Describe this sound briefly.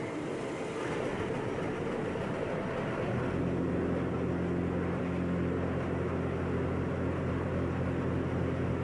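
Poyatos Novabloc concrete block production line running: a loud, steady machinery din.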